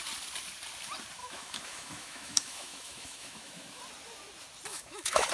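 A quiet stretch with a few faint knocks and a click, then water splashing loudly near the end.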